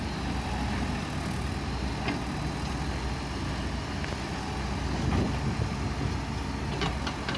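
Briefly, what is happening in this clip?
Case 580 Super backhoe loader's diesel engine running steadily while the backhoe arm digs.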